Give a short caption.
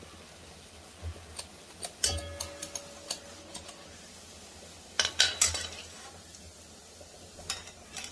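Rose cookies deep-frying in hot oil in a wok, a steady sizzle, with metal utensils (the rose-cookie mould and a slotted spoon) clinking against the pan.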